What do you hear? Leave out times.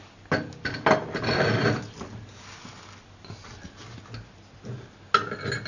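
A new immersion heater element being screwed by hand into the threaded boss of a hot water cylinder.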